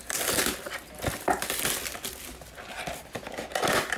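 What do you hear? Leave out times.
Plastic shrink wrap on a cardboard trading-card box being slit with a small box cutter and peeled off, crinkling and tearing in quick irregular crackles.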